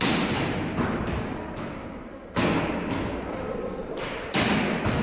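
Volleyballs being struck in passing drills: a series of sharp thuds, three loud ones about two seconds apart with softer ones between, each ringing on in the echo of the large hall.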